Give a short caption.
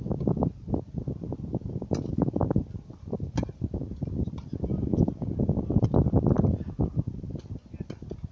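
Tennis rally.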